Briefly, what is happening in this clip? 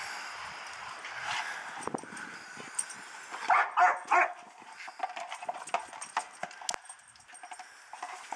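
A dog barking.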